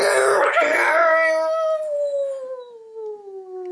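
Werewolf howl: a loud, rough cry for about the first second, then one long howl sliding slowly down in pitch.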